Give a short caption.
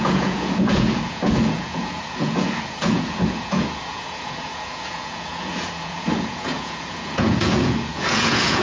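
Knocks and thumps of wooden bed-platform panels being handled and set down in the back of a Humvee camper.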